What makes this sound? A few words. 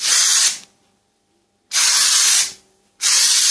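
spray adhesive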